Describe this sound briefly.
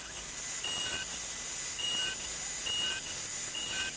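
Milling machine with a helical end mill cutting metal, a steady noisy run.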